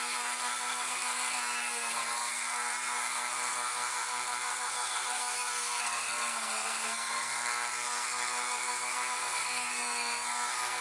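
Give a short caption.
Rotary tool with a flex-shaft handpiece running at speed, a steady whine, reaming out a screw hole in plastic.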